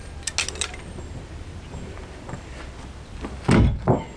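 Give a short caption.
A long-handled hammer striking nailed-and-screwed wooden legs to knock them off a frame.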